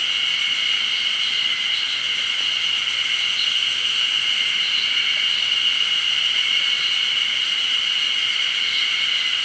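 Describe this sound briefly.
Summer forest ambience carried by a continuous insect chorus: a steady high-pitched buzz that holds without a break, with a fainter flickering trill above it.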